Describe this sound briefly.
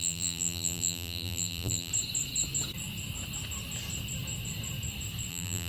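Night-time insect chorus: crickets chirping in a steady, rapid pulsing rhythm over a continuous high drone.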